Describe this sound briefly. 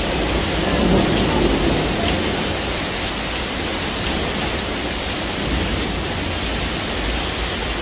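Steady rain falling.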